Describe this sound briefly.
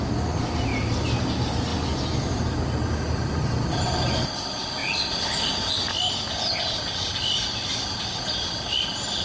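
Ambient outdoor sound.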